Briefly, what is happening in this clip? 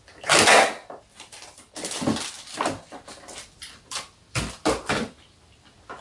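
Clear plastic bakery clamshell box and wrapping being handled.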